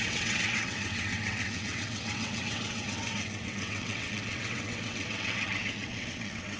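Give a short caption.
Diesel passenger locomotive working a bilevel commuter train.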